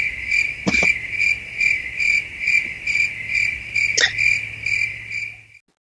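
Cricket chirping faintly, evenly spaced chirps about two a second, with a couple of soft clicks; it cuts off suddenly near the end.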